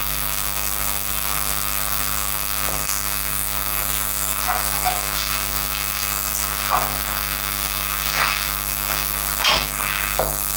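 Steady electrical mains hum, with faint, scattered short scrapes and taps of a pen drawing on an interactive display board, more frequent in the second half and loudest about nine and a half seconds in.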